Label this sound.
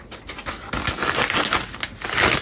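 rolling pin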